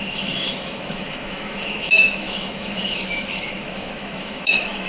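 Dry flour and ground beetroot being mixed by hand in a glass bowl, with two sharp clinks of glass about two and a half seconds apart, each ringing briefly.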